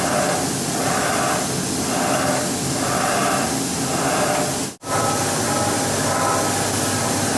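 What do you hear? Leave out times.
Old Mitutoyo Microcord coordinate measuring machine being jogged from its joystick console.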